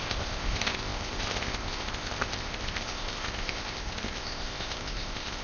Steinbachtal, rain, WLD
Steinbachtal, standing under a bush, rain, WLD
Germany, 18 July 2011, 11:54